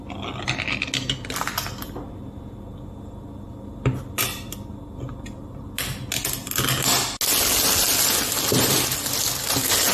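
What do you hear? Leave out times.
A foil ring-pull lid being peeled back off a tin of fish, with small tearing scrapes and metallic clicks.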